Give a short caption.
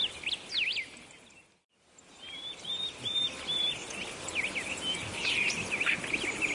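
Recorded birdsong ambience: many short chirps and trills from several songbirds over a steady high hiss.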